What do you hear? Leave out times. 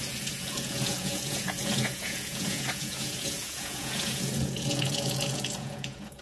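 Kitchen tap running into a stainless steel sink, the water splashing over gloved hands being rinsed.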